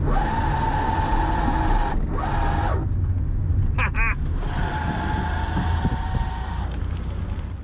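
Cabin noise of the City Transformer CT-1 electric micro car on the move: a low road rumble with a steady whine that cuts out for a couple of seconds and comes back. A short laugh about three and a half seconds in, and the sound fades out at the very end.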